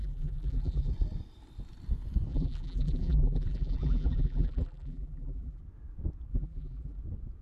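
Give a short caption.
Wind gusting and buffeting on the microphone as a feeder rod is cast out.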